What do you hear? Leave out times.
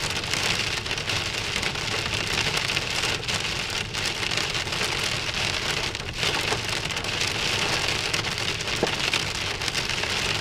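Heavy rain beating on a car's windshield and roof, heard from inside the car, a dense patter of separate hits.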